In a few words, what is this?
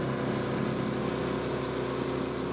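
vacuum cleaner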